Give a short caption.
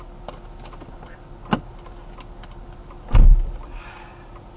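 Inside a stopped car: faint, regular ticking over a steady low hum.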